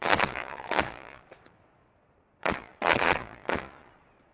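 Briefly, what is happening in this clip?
CBU-105 cluster bomb submunitions detonating over and among target tanks.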